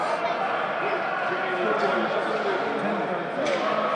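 Several overlapping voices of players and coaches calling out in an indoor ice rink, none of them clear words, with a few sharp knocks of hockey sticks and pucks on the ice, about two seconds in and again near the end.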